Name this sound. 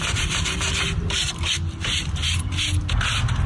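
rust scrubbing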